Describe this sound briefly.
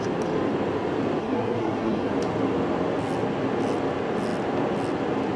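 A steady mechanical drone, with a few faint clicks from a ratchet wrench running down the connecting-rod nuts on a VW Type 1/3 crankshaft.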